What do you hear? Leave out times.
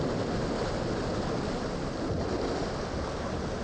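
Waves and surf washing through the inlet, with wind buffeting the microphone.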